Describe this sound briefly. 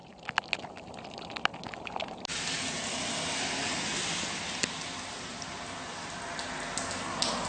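Rain falling and rainwater running.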